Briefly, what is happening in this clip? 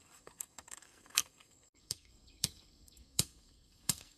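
Irregular sharp knocks and cracks of bamboo being cut and worked by hand.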